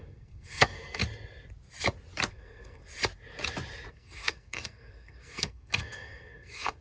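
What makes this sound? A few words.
playing cards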